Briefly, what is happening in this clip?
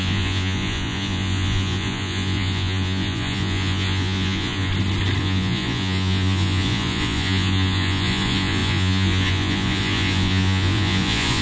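Kubota combine harvester running while cutting rice.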